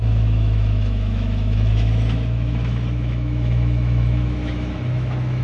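Caterpillar backhoe loader's diesel engine running steadily under load while the backhoe arm digs, with a sharp knock of the bucket near the end.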